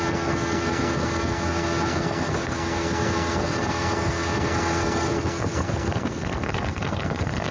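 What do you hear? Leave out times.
A small speedboat's engine running steadily at cruising speed.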